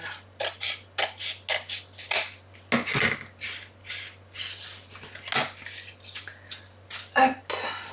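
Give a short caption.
Scissors snipping through decorative paper in runs of short cuts with pauses between, trimming the excess paper from the corners of a paper-covered cardboard frame.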